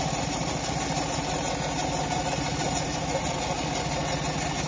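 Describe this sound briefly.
Homemade bandsaw sawmill running with a steady mechanical drone as the blade saws through timber boards.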